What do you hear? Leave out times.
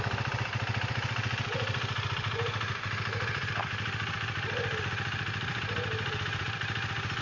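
KTM 390 Duke's single-cylinder engine idling steadily.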